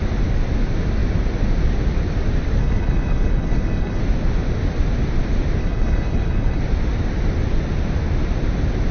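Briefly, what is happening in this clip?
Steady low rumbling noise throughout.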